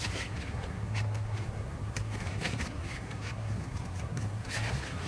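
Scissors cutting through a thin cardstock template: a scatter of faint, irregular snips and crunches.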